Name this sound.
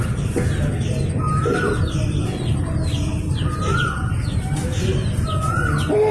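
bird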